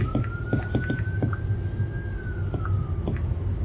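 Stylus tip tapping on a tablet's glass screen while typing on the on-screen keyboard: about a dozen faint, light taps in an uneven rhythm.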